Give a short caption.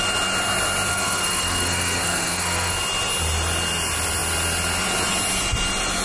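AGARO Supreme cordless stick vacuum cleaner's brushless motor running with a steady high whine and airflow hiss.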